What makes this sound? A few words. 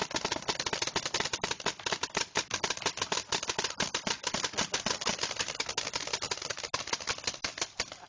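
paintball marker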